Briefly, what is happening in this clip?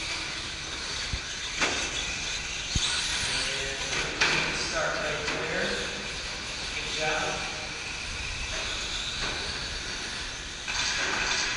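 Electric 17.5-turn brushless short-course RC trucks racing on a dirt track: a steady high whine and hiss with a few sharp knocks, under indistinct talking.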